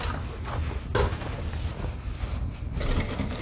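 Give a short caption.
JACK industrial single-needle sewing machine running as it topstitches a seam.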